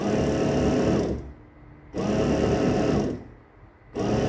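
Tesco BM1333 bread maker's motor turning the drive spindle through its newly replaced belt, with the pan out. It runs in short whirring spells of about a second with brief stops between, three times. The drive is turning again, so the belt repair is working.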